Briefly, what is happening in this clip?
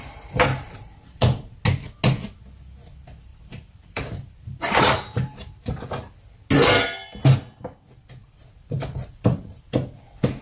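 Bread dough being kneaded by hand on a wooden chopping board: a run of irregular thumps and slaps as it is pressed and folded.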